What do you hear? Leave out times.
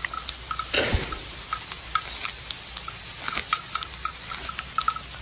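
Buffalo chewing the cud: irregular soft clicks and grinding from its jaws.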